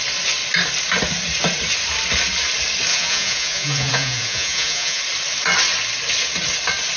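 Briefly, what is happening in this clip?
Chicken wings and vegetables sizzling as they fry in a nonstick pot, stirred with a spatula that knocks and scrapes against the pot.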